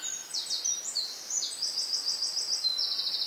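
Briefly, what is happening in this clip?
Woodland birdsong.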